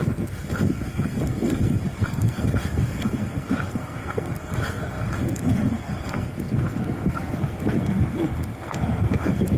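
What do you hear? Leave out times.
Footsteps of a person walking at a steady pace along a concrete station platform.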